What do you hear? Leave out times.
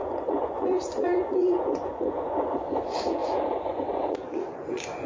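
Fetal Doppler on a pregnant woman's belly playing the baby's heartbeat.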